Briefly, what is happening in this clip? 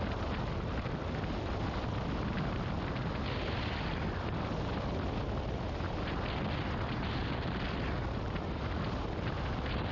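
Wind rushing and buffeting over the microphone of a camera on a moving motorcycle: a steady, loud rumbling roar, heaviest in the low end, with road and engine noise blended in underneath.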